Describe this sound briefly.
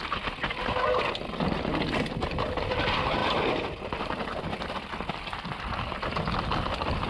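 Mountain bike riding on a dirt trail: wind buffeting the camera microphone with tyre and trail noise and rattling clicks from the bike.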